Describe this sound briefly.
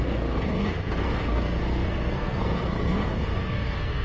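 Honda CRF300L's single-cylinder four-stroke engine running as the bike rides over a gravel track, mixed with steady wind and road noise.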